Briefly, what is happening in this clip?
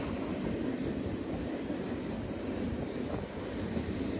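Double-stack container train's cars rolling past: a steady rumble of steel wheels on rail.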